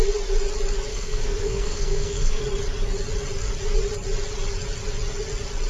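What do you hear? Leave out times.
A loud, steady low drone: a deep rumble under a constant hum that does not change.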